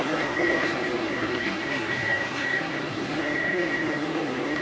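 Steady mechanical hum: a low steady tone and a thin high whine over a noisy background, with a few faint ticks.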